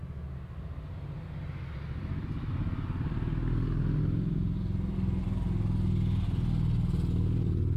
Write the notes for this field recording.
A motorbike driving through the village, on a sunday morning. Hoscheid, Motorrad, Ein Motorrad fährt durch das Dorf an einem Sonntagmorgen. Hoscheid, motocycles, Une moto roulant à travers le village un dimanche matin.